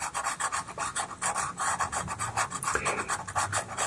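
Pastel pencil scratching on pastel paper in rapid short shading strokes, several a second, lightening an area of the drawing.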